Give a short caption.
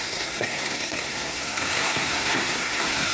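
Marinated chicken sizzling steadily in hot oil with fried onions and tomatoes as it is stirred with a slotted spoon, with scattered light clicks and scrapes.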